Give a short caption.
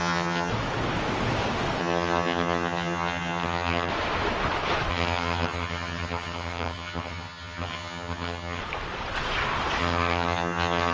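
Front tyre of a 5th-gen Toyota 4Runner ploughing through deep muddy puddles, water rushing and splashing up against the body, with wind on the microphone.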